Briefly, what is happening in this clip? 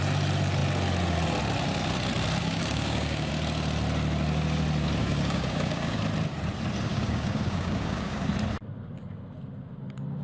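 Heavy vehicle engines in three cut-together stretches. First an amphibious tracked vehicle's engine runs under a steady rush of noise as it ploughs through river water.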